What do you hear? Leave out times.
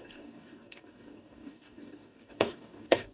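Scattered, irregular clinks of metal utensils against dishes, some in quick runs, over a faint steady low hum.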